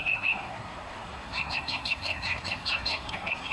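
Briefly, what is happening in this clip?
Northern mockingbird singing: a long run of varied phrases, each repeated several times before switching to the next, from slurred whistled notes to a fast even trill and a quick buzzy chatter.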